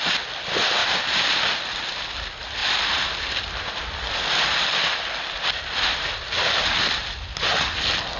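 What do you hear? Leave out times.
Thin clear plastic sheeting from a mattress cover crinkling and rustling as it is unfolded and shaken out.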